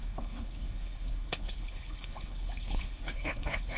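Small clicks and rattles of ice-fishing rods and reels being handled. About three seconds in comes a quick run of short, high squeaks.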